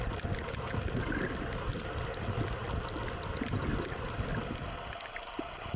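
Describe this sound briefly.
Underwater ambience from a camera submerged on a shallow reef: a steady rushing hiss of water, scattered with many faint clicks and crackles.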